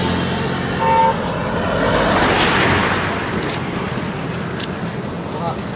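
A motor vehicle passing close by on the road: its noise swells to a peak a couple of seconds in and fades away. A short horn beep sounds about a second in.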